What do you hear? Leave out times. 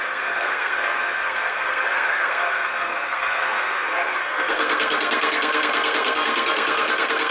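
Precision Matthews PM-1127 metal lathe running while the cutting tool takes an interrupted cut on the uneven points of an off-centre scrap piece, a rapid rhythmic clatter as the tool strikes the work each revolution.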